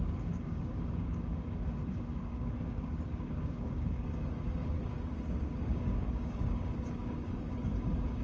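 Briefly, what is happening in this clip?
Semi-truck running at highway speed, heard from the cab as a steady engine and tyre rumble.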